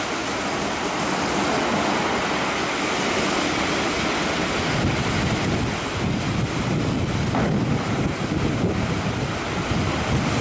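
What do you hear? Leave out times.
WashTec EasyWash rollover car wash running its brush cycle over a car: spinning wash brushes and water making a steady loud rushing noise.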